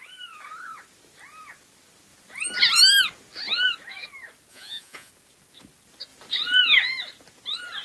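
Newborn kittens mewing: many short, high-pitched squeaky mews that rise and fall, several at once in bursts, the loudest cluster about two and a half seconds in.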